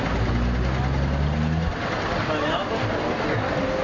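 A motor vehicle's engine running close by, a low steady hum that fades out about two seconds in, over people talking in the background.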